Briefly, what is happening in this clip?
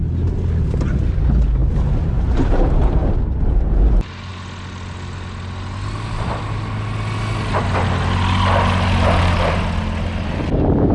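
A four-wheel-drive vehicle on the move, with a steady low engine hum under road and wind noise.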